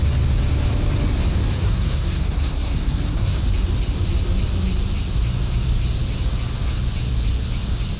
Cicadas sound, Traffic Sound, The weather is very hot
Binaural recordings
Songyuan Street, Hualien County, Taiwan, 27 August 2014, ~18:00